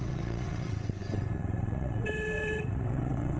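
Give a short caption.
Motorcycle engine running steadily under way.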